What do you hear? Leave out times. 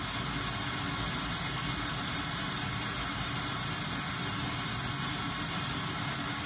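A single click as a power plug is pulled from its socket.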